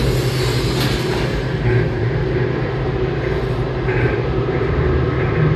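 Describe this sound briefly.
Steady low hum and rumble inside a subway station elevator car with its doors closed.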